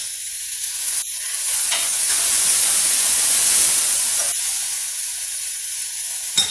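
Chopped tomato hitting hot oil and onion in a frying pan, sizzling loudly, the sizzle swelling through the middle as it is stirred. A spatula clicks against the pan a few times.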